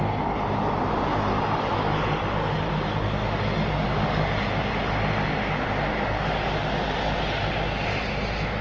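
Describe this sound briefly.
Twin turboprop engines of a DHC-8 Dash 8 running at taxi power as it taxies past: a steady engine whine over a low propeller hum.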